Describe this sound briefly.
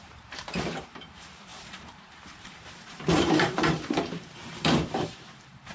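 Knocks and clanks from a stripped Craftsman push lawnmower being handled on a concrete garage floor as it is tipped up off its side and stood on its wheels. Small knocks come first.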